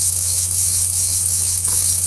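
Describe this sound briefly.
Fishing reel being cranked steadily, its gears giving a fast ratcheting whir of fine ticks as a hooked whitefish is reeled up through the ice hole, over a steady low hum.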